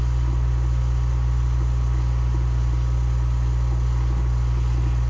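Steady low electrical hum, mains hum on the recording, with no other clear sound.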